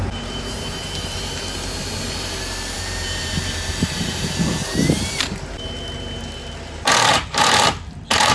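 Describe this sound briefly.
Milwaukee cordless drill driving screws through a wooden nameboard into a boat's transom.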